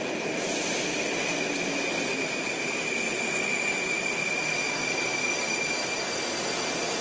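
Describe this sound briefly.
Moscow metro 81-765 "Moskva" train pulling into the platform and slowing to a stop: a loud steady rumble with a high wheel squeal throughout and a slowly falling motor whine.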